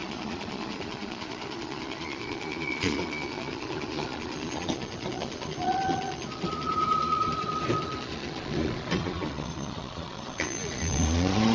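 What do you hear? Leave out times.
Truck horns blaring in slow highway traffic.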